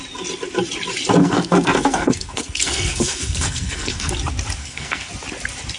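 Water poured from a steel bowl splashing onto a muddy power tiller and running off, with hands scrubbing at the mud. A single sharp knock about two seconds in.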